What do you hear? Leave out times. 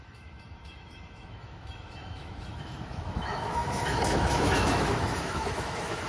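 Amtrak Acela Express trainset passing close by at speed.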